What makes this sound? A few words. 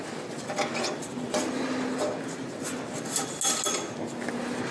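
turnbuckle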